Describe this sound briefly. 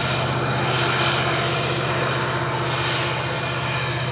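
Diesel-electric locomotive working hard under load, hauling a loaded coal train up a mountain grade: a steady low engine drone over the rumble of steel wheels on the rails, slowly fading as the train draws away.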